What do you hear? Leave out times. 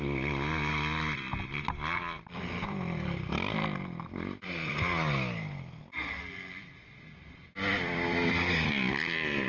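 Dirt bike engines revving up and down as bikes ride past, their pitch repeatedly rising and falling, with a few sharp knocks.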